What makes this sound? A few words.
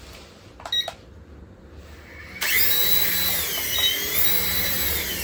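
toy helicopter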